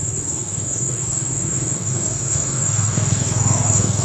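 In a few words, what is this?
engine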